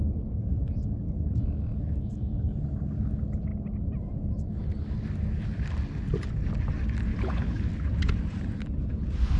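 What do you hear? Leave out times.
Low steady hum of a bow-mounted electric trolling motor.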